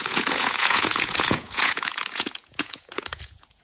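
Plastic Cadbury chocolate pouch crinkling loudly as it is squeezed under a hand, with one sharp pop about one and a half seconds in as it bursts, then a few scattered crackles as the bag is handled.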